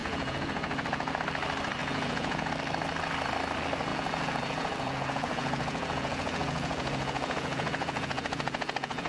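Aérospatiale Gazelle helicopter hovering low, its rotor chopping steadily over a constant turbine tone.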